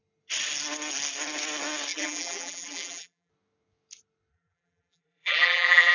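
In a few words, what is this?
wasp, sheep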